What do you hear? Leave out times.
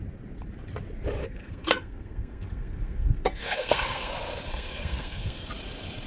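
A few light clicks and knocks.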